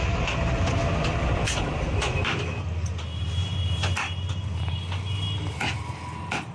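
Butcher's cleaver chopping a dressed chicken on a wooden stump block: about ten sharp knocks at irregular intervals, over a steady low mechanical rumble.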